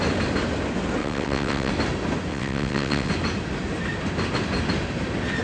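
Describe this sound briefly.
Empty coal hopper cars of a freight train rolling steadily past, a constant rumble of wheels on rail with clicks repeating in an even rhythm.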